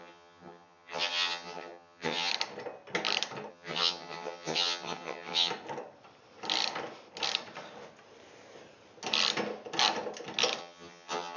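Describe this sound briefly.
Ratchet wrench clicking as it turns a socket on the handle-mounting bolts of a generator frame.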